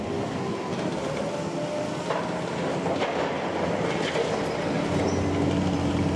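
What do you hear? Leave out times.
Liebherr 954 demolition excavator's diesel engine running steadily under load while its attachment tears into steel roof trusses and sheet-metal roofing: continuous irregular crunching, clanking and scraping of bending and falling metal.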